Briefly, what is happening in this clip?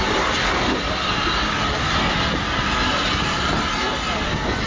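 Heritage railway passenger coaches rolling past close by: a steady rumble of wheels on rail, broken by irregular clicks and knocks as the wheels cross the rail joints.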